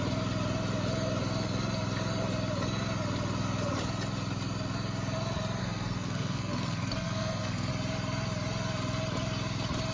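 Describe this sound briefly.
VST Mestro 6.5 hp power weeder's small single-cylinder petrol engine running steadily under load, its rotary tines churning wet, muddy soil. The engine note wavers slightly in pitch as the load changes.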